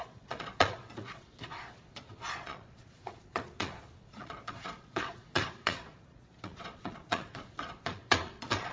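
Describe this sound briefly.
Plastic spatula scraping and tapping against a skillet as eggs are stirred and scrambled in bacon grease.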